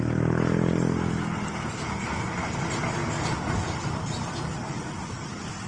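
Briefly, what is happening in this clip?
A motor vehicle passing on the road.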